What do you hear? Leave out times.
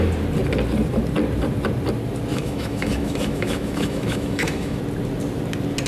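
Hands screwing a plastic pipe union nut back onto a PVC pipe fitting, with scattered clicks, knocks and rubbing of plastic on plastic. Underneath is the steady hum and rush of the running reverse-osmosis plant.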